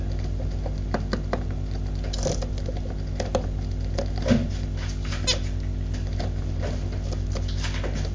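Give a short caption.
Zebra finch moving about its cage: scattered small ticks, taps and scratches over a steady low electrical hum.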